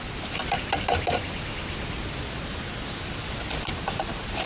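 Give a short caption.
Male satin bowerbird at its bower giving a string of sharp clicks and short harsh calls.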